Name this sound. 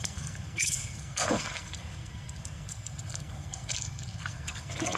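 monkey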